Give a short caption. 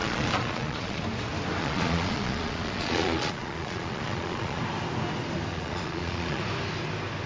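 Steady street traffic noise.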